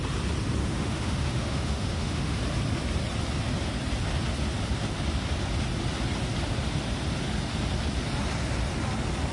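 Large mountain waterfall running at high flow after heavy rain: a steady, loud rush of falling water churning into its plunge pool.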